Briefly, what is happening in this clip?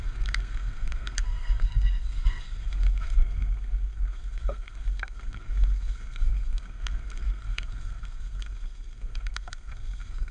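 Wind rumbling on a helmet-mounted camera's microphone during a fast mountain bike descent on a dirt trail, with the bike rattling and clicking over bumps throughout.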